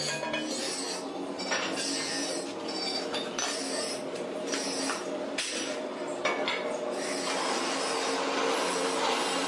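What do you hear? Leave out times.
Pillar drill press cutting into an iron electric-motor stator housing: a steady, rough rasping noise.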